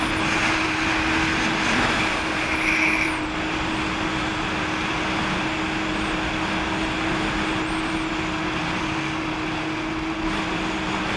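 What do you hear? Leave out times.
Jet ski engine running steadily at cruising speed over a constant rush of water.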